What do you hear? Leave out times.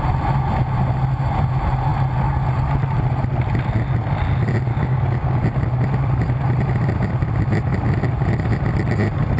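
Steady, loud wind rush over a bike-mounted camera's microphone on a fast road-bike descent, mixed with the hum of tyres on tarmac.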